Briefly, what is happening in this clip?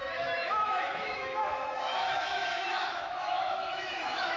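People talking.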